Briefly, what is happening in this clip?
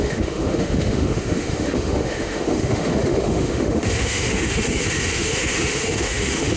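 Bicycle being ridden along a paved path: tyre rumble with clicking and rattling from the bike, the clicks like a freewheel ratchet.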